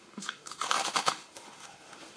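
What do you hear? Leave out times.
Close-up crunching of frozen coloured sweet ice being bitten and chewed.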